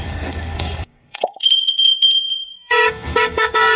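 A steady low engine hum for about the first second, then a sudden drop to near quiet with a few clicks and a thin high tone. Near the end a loud car horn sounds, steady in pitch, with a few brief breaks.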